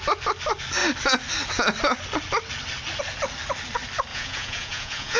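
A woman laughing hard: short breathy calls several times a second that trail off about three and a half seconds in, with one more near the end.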